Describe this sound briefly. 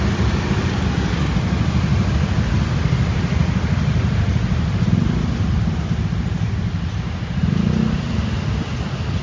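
Motor scooter engines running as riders move past, a steady low rumble of small-motorbike traffic with a few brief swells as individual scooters come close.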